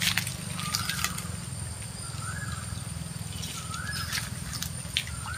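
An animal calling again and again, a short note that rises and then levels off, about every second and a half, over a steady low hum. A few light knocks and splashes are scattered through it.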